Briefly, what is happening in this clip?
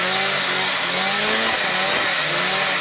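Polaris Indy snowmobile's two-stroke engine running under way, its pitch climbing and dropping again and again as the throttle is worked, over a steady hiss.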